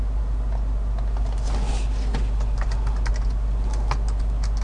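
Typing on a computer keyboard: irregular key presses, a few at a time.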